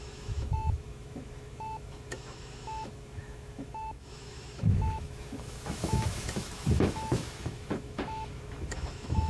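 Bedside medical monitor beeping steadily, one short high beep about every second. A few soft bumps and rustles of movement in the second half.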